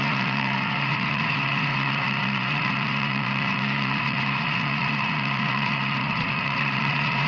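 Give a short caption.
Quad bike engine running under way.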